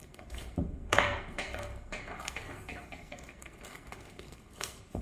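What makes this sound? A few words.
plastic wrap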